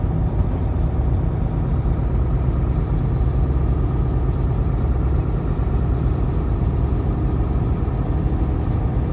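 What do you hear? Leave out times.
Engine and road noise inside a truck cab as it drives slowly.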